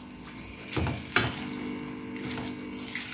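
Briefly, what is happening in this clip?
Spatula stirring cooked macaroni with butter, milk and cheese powder in a stainless steel pot: irregular wet stirring strokes with occasional scrapes, over a faint steady hum.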